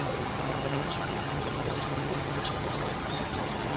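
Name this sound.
insects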